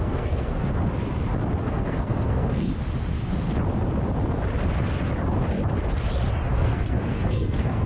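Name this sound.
wind noise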